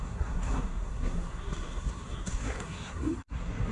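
Low outdoor background with wind rumble on the microphone and faint, irregular soft footfalls on grass. It breaks off abruptly near the end.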